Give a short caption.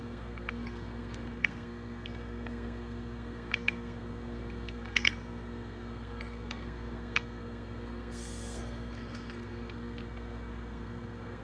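A steady electrical hum runs throughout. Over it come a handful of light metallic clinks from a steel-spring hand gripper being squeezed in short choke closes.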